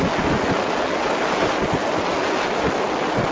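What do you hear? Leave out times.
Motorboat underway: a loud, steady rush of wind and water over the running motor.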